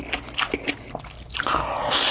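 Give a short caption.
Close-miked eating sounds: about four long, loud slurps of thin wheat noodles in anchovy broth, with steady wet chewing and crunching in between.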